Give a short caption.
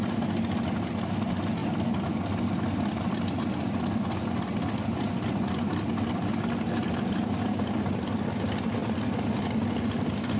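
Dragster's supercharged V8 engine idling steadily and loudly.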